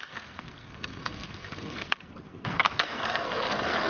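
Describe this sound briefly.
Skateboard wheels rolling over rough concrete, with repeated sharp clacks of the board popping and landing during flip tricks. The sound drops out abruptly a few times.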